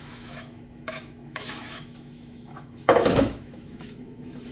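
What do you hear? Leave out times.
Kitchen knife tapping on a wooden cutting board while tomatoes are diced, in short, irregular taps.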